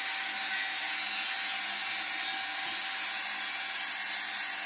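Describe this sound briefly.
Handheld angle grinder cutting ceramic tile: a steady grinding whine.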